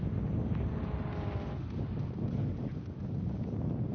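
Wind noise on the microphone over the sound of distant Mini racing cars approaching, with one engine's note rising briefly about a second in.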